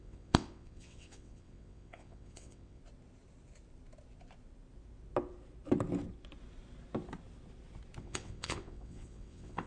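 Metal clicks and taps of a DeLonghi espresso machine's portafilter being handled and fitted into the group head. One sharp click comes about half a second in, then a run of small clunks and taps in the second half.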